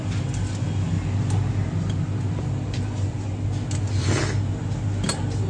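Steady low machine hum, with a few faint light clicks and a short rustle about four seconds in as a small metal charging jack and tweezers are handled.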